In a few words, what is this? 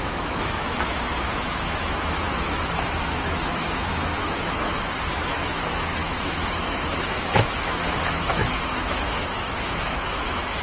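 insects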